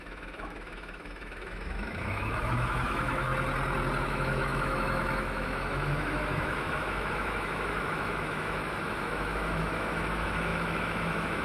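Mitsubishi Canter dump truck's diesel engine running. About two seconds in it gets louder and runs steadily on as the hydraulic hoist tips the dump body up.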